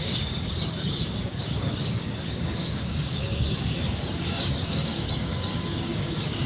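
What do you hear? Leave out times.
Outdoor ambience.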